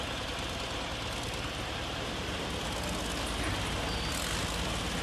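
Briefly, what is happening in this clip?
Heavy old diesel construction machine running steadily.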